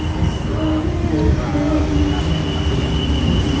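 Street traffic noise: motorbike and scooter engines running steadily nearby, a continuous low rumble with a faint steady high whine.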